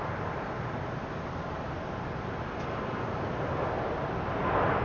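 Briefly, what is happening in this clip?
Boeing 777 twin-engine jet airliner taking off at full thrust.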